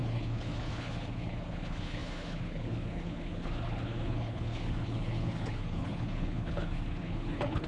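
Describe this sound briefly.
An engine running steadily at a constant speed.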